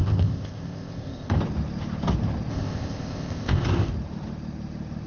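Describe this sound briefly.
Freightliner M2 Heil rear-loader garbage truck's diesel engine running steadily while litter bins are dumped into its rear hopper. Several sharp knocks of the cans striking the hopper.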